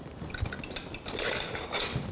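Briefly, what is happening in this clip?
Metal cutlery clinking against a ceramic bowl and plate.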